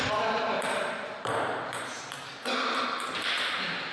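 Celluloid-type table tennis ball being struck by rubber-faced bats and bouncing on the table, a few sharp clicks that ring briefly, the loudest about one and a half seconds in and again near three seconds. A voice is heard briefly in the first second.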